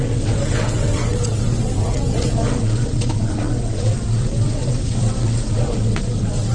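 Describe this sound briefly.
Food being stirred and mixed with a utensil in a dish, with scattered light clicks of the utensil against the dish over a steady low hum.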